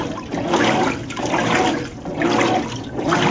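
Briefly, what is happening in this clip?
Hotpoint HTW240ASKWS top-load washer in its wash agitation.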